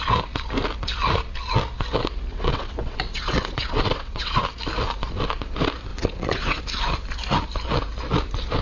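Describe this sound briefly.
Shaved ice and frozen ice chunks being chewed close to a clip-on microphone: a steady, dense run of crunches.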